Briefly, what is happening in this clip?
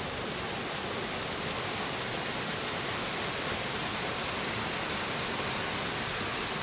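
Water of a small waterfall cascade rushing over rock ledges into a pool: a steady, even rush of white noise.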